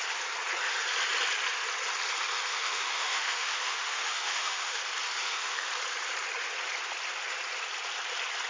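Floodwater rushing past in a steady, unbroken stream, heard through a police body camera's microphone with no low end.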